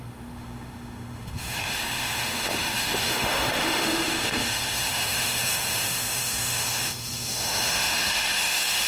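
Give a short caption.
Sugar rocket motor with potassium nitrate, sugar and sulfur propellant, static-fired in a vise.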